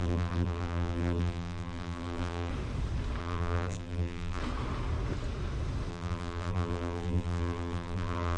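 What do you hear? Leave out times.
Wind buffeting the microphone over the steady rumble of a mountain bike rolling down a dry dirt trail, with a few sharp knocks.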